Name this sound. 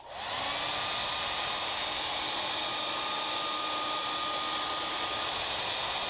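hair dryer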